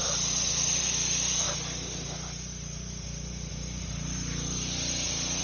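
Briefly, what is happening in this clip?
Pressure washer spraying through a 16-inch undercarriage cleaner's nozzles under a car: a steady high hiss of water jets over a steady low hum.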